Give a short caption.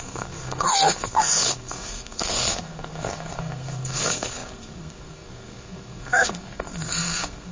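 Pug dog giving a few short, faint high whines over quiet room tone.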